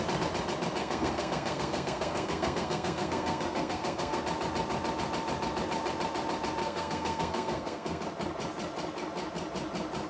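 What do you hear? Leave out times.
CNY E960 computerized embroidery machine stitching lettering: a rapid, even needle stroke with its motor running, the hoop carriage shifting the fabric under the needle.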